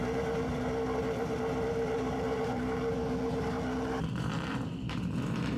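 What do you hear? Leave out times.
Rally-car engine noise in a service tent. First a steady, even engine drone.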